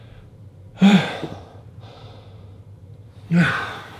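A man's heavy sighs of exhaustion straight after fifty push-ups: two loud exhales with some voice in them, one about a second in and one near the end, with quieter breathing between.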